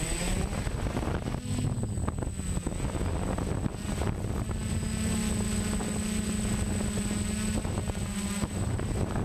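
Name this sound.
drone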